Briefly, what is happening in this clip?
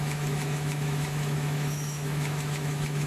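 CNC gold bangle cutting machine running.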